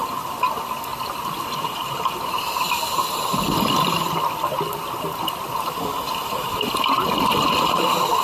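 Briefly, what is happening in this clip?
Scuba diver breathing through a Scubapro regulator underwater: a soft hiss on each inhalation.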